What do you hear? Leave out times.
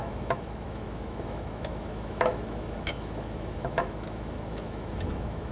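A wrench clinking against the rusted parking brake cable adjuster nut as it is worked loose after a soak of penetrating spray.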